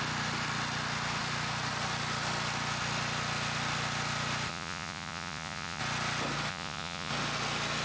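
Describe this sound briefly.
BCS rear-tine tiller's small gasoline engine running steadily under load while its tines break up lawn soil.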